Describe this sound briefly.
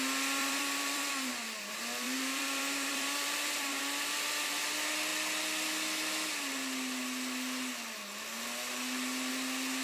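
Countertop blender running, churning water-soaked scrap paper into pulp.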